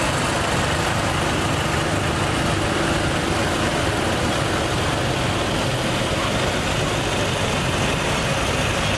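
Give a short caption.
Tractor engines running steadily as a procession of tractors drives slowly past, an even, continuous engine drone with no clear changes.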